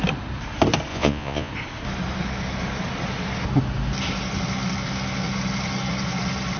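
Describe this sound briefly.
Clicks and rattles of a keyed locking fuel cap being unlocked and the filler opened.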